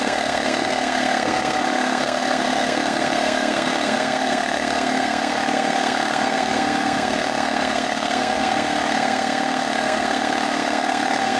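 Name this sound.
outboard motor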